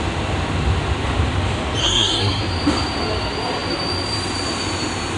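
R62A subway car running on the rails, heard from inside the car: a steady rumble of wheels and running gear. About two seconds in, a thin, high wheel squeal starts and lasts about three seconds as the train slows into the station.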